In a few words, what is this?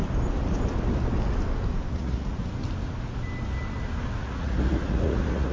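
wind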